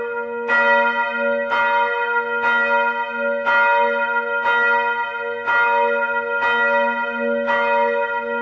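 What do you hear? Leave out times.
Church bells of the Freudenstadt Stadtkirche's seven-bell peal ringing.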